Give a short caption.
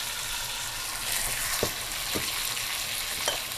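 Meat sizzling as it fries in a pot, stirred with a wooden spoon that scrapes and knocks against the pan.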